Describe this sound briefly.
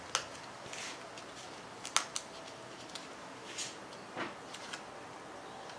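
Fingers clicking and tapping at a laptop keyboard's ribbon cable and its plastic connector while seating the cable: about eight short, sharp ticks spread irregularly.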